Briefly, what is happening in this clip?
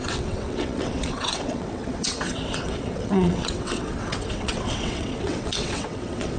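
Close-up mouth sounds of chewing Doritos tortilla chips: irregular crisp crunches.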